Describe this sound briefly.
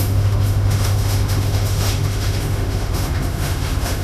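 Eating by hand: scattered small smacks, clicks and chewing noises over a steady low mechanical hum.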